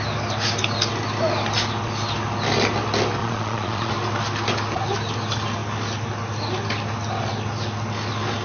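Puppies and kittens moving about on a concrete floor: scattered light clicks and scuffs over a steady low hum.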